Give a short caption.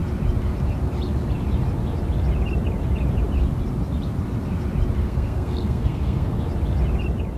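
Outdoor ambience: small birds chirping in short, scattered bursts over a steady low rumble.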